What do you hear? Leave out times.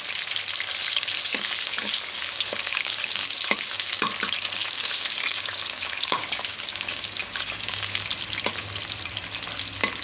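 Flour-coated chicken pieces deep-frying in hot oil in a steel wok: a steady sizzle with fine crackling throughout.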